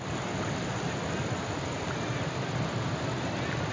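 Steady rushing outdoor background noise, with a few faint high chirps near the end.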